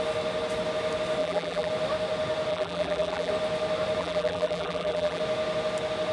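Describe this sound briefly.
Cabin noise inside an Embraer 170 regional jet as it taxis: a steady rush with a steady two-note hum underneath.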